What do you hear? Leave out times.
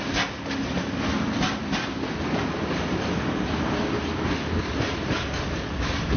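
Freight train of open-top goods wagons rolling past at speed: a steady rumble of wheels on rail with a fast clickety-clack of the wheels over the rail joints.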